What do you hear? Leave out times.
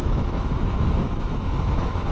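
TVS Apache RTR 160 motorcycle's single-cylinder engine running steadily at cruising speed, mixed with wind rushing over the helmet-mounted microphone.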